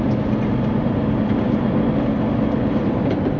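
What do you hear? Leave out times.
Hino semi-tractor's diesel engine and road noise heard inside the cab while driving, a steady drone.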